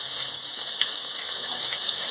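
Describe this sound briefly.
Sliced onions and whole spices sizzling in hot fat in the pot of an electric rice cooker, a steady frying hiss, with a few faint knocks as onions and green chillies drop in and are stirred.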